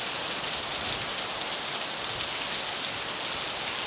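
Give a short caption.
Very heavy thunderstorm rain pouring down in a steady, unbroken hiss.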